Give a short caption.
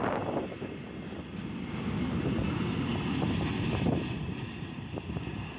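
Container freight train's flat wagons rolling past at close range: a steady rail rumble with scattered clicks and knocks from the wheels running over the track, and wind buffeting the microphone.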